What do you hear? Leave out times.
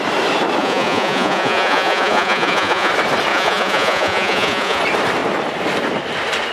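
Freight train of car-carrier wagons rolling past close by, with wheels clicking over the rail joints.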